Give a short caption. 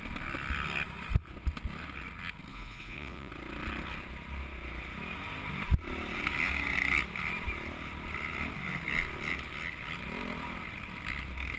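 Dirt bike engine revving up and falling off again and again while riding a motocross track, heard from a helmet-mounted camera.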